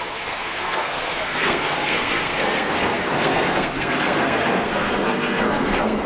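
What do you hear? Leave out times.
Small jet trainer making a low, fast pass.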